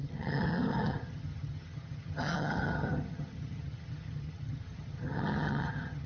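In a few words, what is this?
breathing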